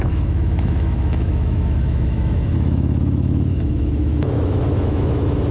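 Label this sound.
motorcycle engine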